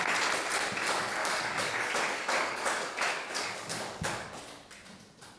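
Audience applauding, a dense clatter of clapping that thins out and dies away over the last second or so.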